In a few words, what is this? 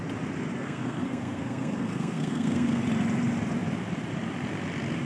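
engine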